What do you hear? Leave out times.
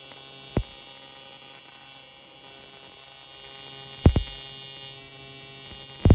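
AC TIG welding arc on an aluminium intercooler charge pipe.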